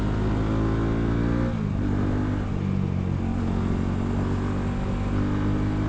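Fekon 3GP motorcycle's engine and exhaust under way: the engine note climbs, drops sharply about a second in, then holds steady and starts climbing again near the end.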